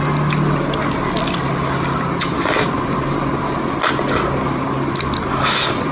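A person eating close to the microphone: biting and chewing, with a few short crunchy, smacking sounds, over a faint steady low hum.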